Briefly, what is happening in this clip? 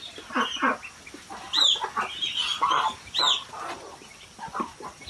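Poultry calling in a pen.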